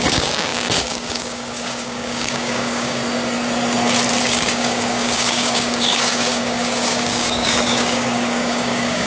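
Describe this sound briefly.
Plastic packaging crinkling and rustling as a toy mask is handled and unwrapped, over a steady mechanical hum with air noise, like a fan or air conditioner running.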